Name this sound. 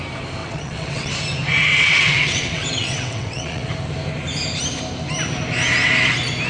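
cockatoo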